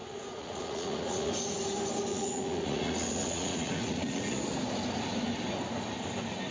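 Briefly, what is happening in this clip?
Express train of AC double-decker coaches passing close by behind an electric locomotive: wheels rumbling and clattering on the rails.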